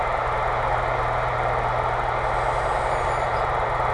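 Steady static hiss from a CB base-station radio's speaker with the channel open, with a low hum underneath.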